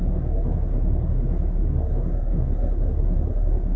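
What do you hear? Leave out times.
Steady low rumble of a bus's engine and running noise, heard from inside the passenger cabin.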